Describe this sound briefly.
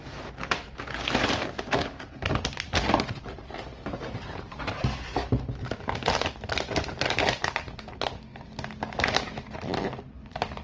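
Plastic and cardboard packaging being handled and unwrapped: irregular crinkling and rustling in bursts, with small clicks and taps, as a plastic bag and a clear plastic sleeve are crumpled and a paper box is handled.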